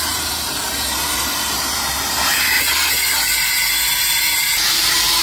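Propane gas rushing at full flow out of a 1 lb propane cylinder through an open torch-fitting valve, inflating a balloon: a loud, steady hiss that grows a little louder about halfway through.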